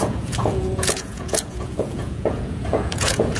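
Black plastic toy train track pieces clicking and clattering against one another as they are gathered up and dropped into a plastic basket: an irregular run of sharp clicks and knocks.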